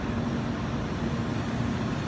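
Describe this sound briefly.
N700A-series Shinkansen train pulling out of the station, its cars rolling past close by with a steady running noise and hum. It grows a little louder as the train gathers speed.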